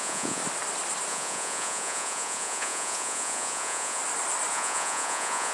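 Insects chirring steadily in a high, even drone, with a faint crunch of a footstep on gravel about half a second in.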